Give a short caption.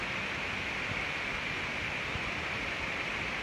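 Steady hiss with nothing else standing out: room or recording background noise.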